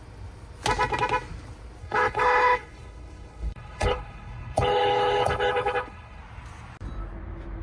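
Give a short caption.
Car horns of several Japanese cars, among them Honda and Toyota, honked one car after another.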